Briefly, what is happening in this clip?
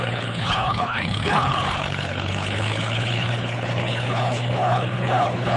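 Tractor engine running steadily at a low pitch that steps up and down a few times, as the tractor labours to pull a loaded brick trolley out of mud.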